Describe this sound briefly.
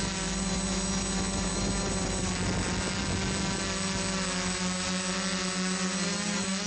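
DJI F-550 hexacopter's electric motors and Graupner propellers buzzing in flight, heard up close from a camera carried on the craft. The buzz holds steady.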